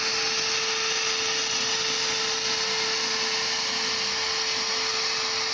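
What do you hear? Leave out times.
BEMO HOm-scale model Rhaetian Railway locomotive running through the station, its ESU LokSound decoder playing locomotive sound over the motor and wheel noise: a steady whine over an even hiss.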